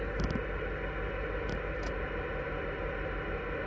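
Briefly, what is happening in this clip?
Steady static hiss from a 2 m amateur radio's speaker, its squelch held open by radio-frequency interference from the truck's LED headlights, with the truck's engine idling underneath.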